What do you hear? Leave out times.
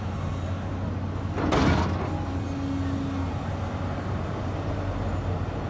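Tata Hitachi hydraulic excavator's diesel engine running steadily as the machine digs into a dirt mound, with a steady whine over the engine. A few sharp knocks come through.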